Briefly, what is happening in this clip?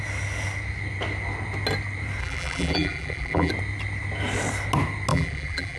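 Tableware clinking during a meal: spoons and eggs knocking on ceramic plates and bowls in scattered sharp clicks.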